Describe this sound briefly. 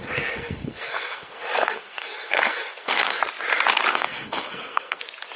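Footsteps crunching irregularly on loose shale scree.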